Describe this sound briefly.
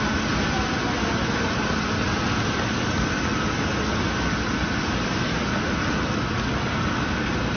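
Steady rain falling on a flooded paved courtyard, an even hiss of water, with a faint steady machine hum underneath.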